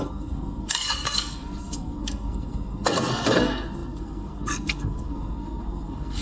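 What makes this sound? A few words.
frying egg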